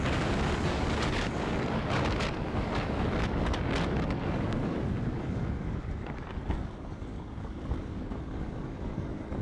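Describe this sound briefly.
Heavy wind buffeting on the microphone of a moving motorcycle, over the steady running of the motorcycle engines on the road.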